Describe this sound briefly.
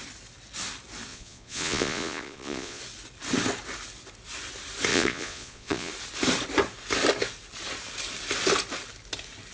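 Hands squeezing and kneading a crumbly green slime, a dense run of crackling and crunching.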